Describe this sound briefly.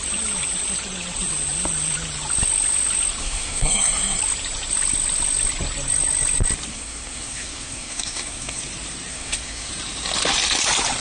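Small trickle of water running over mud and stones from a hillside seep.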